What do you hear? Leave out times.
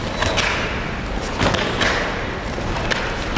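Sharp snaps of a karate gi cracking with fast strikes and kicks during a kata, about ten in irregular bursts, some in quick pairs, mixed with the thud of feet on the mat, over the steady background noise of a sports hall.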